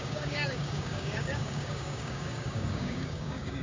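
Engine of a small Suzuki SJ 4x4 running at a steady low drone as it wades slowly through deep muddy water, with voices of onlookers in the background.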